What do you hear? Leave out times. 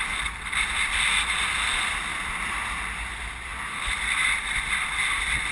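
Wind rushing over a bicycle-mounted camera's microphone while riding, with low buffeting rumble and road noise.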